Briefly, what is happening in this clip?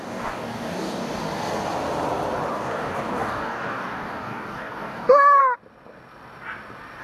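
A passing vehicle.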